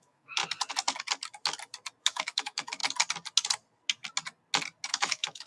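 Typing on a computer keyboard: a quick run of key clicks that starts about half a second in, with a short pause a little after four seconds before the typing resumes.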